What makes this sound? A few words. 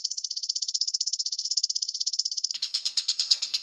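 animal calls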